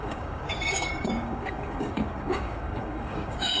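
Steel brick trowel clinking and scraping against bricks and stiff mortar: a few faint clicks, then a louder ringing metallic scrape near the end.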